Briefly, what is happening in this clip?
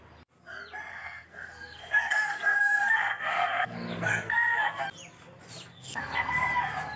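Roosters crowing again and again.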